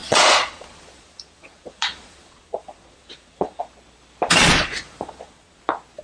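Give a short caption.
Pistol shots.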